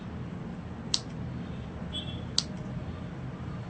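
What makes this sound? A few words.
scissors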